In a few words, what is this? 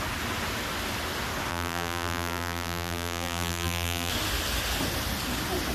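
flowing water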